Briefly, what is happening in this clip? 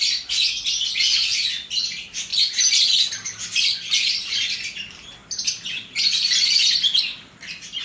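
Lovebirds chattering.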